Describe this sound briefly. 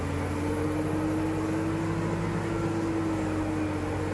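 Caterpillar D7 crawler bulldozer's diesel engine running steadily as the machine pushes a load of dirt with its blade. It is a constant drone with a strong tone that wavers a little in pitch.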